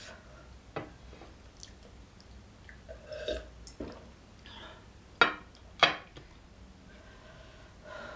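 Close-miked mouth sounds of a person drinking tea from a glass mug: gulps and swallows, with two loud sharp gulping sounds about half a second apart midway and a short burp.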